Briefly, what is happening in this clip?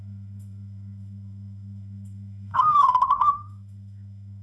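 Zebra dove (local perkutut) cooing.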